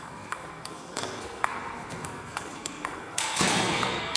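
Table tennis rally: the ball clicking off the bats and the table, about one hit every half second. From about three and a half seconds in, a louder burst of broad noise rises over the hits.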